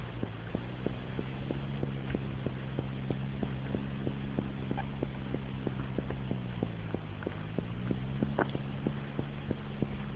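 Tractor diesel engine running steadily under way, with a regular sharp clicking about three to four times a second. The engine note sags briefly about six and a half seconds in and picks back up.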